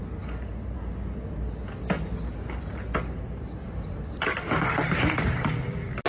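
Small hard wheels of shoe roller skates clicking and knocking on stone paving, a few single clicks and then a quick flurry of knocks as the skater loses her footing and falls. About five and a half seconds in, a sudden cut to a loud car engine running hard under the hiss of a tyre-spinning burnout.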